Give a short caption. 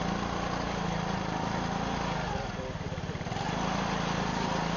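CFMoto NK400 parallel-twin motorcycle engine running while riding, its pitch rising and falling gently with the throttle over a steady rushing noise.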